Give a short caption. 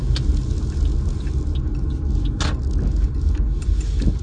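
A car's engine and tyre noise heard from inside the cabin while driving: a steady low rumble with a few light clicks or rattles.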